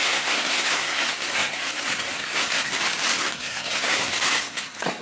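Tissue paper crinkling and rustling continuously as it is unwrapped by hand, with a few sharper crackles.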